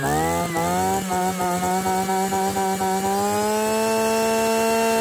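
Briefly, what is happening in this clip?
Shindaiwa S35F brush cutter's 35cc two-stroke engine idling.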